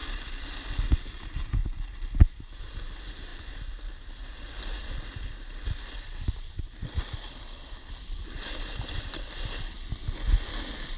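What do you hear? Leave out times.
Wind buffeting the microphone and snowboard edges hissing and scraping over packed snow while riding downhill, with sudden thumps.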